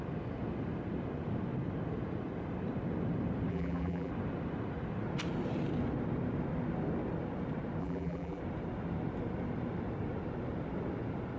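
Steady low rumbling background noise. About five seconds in there is a single sharp strike of a match being lit to light a cigar.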